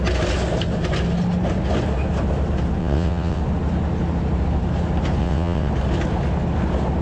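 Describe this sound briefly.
Towing noise picked up at the trailer hitch: a steady road and drivetrain drone with frequent clanks and clicks throughout from the hitch and the empty trailer behind it. An anti-rattle clamp holds the ball-mount shank tight in the receiver, and the rattle that remains is put down by the owner to the trailer being empty.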